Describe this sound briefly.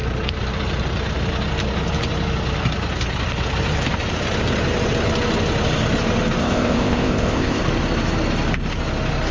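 Thaco Forland diesel truck's engine running under load as it creeps over cut acacia branches, twigs cracking and snapping under the tyres.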